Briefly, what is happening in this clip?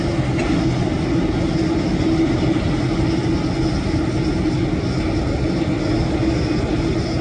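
Boeing 787's GEnx turbofan engines running at taxi power as the airliner rolls past. The sound is steady jet engine noise with a faint high-pitched whine.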